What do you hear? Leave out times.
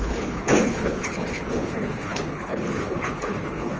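Handling clatter.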